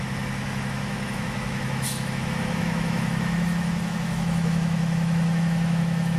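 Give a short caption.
BNSF diesel locomotives leading a double-stack intermodal freight train approach slowly and pass, their engines' steady low drone growing louder throughout.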